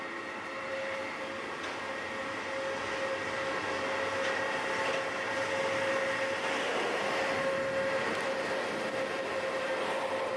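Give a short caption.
A 111Ed electric locomotive passing at speed with a steady whine.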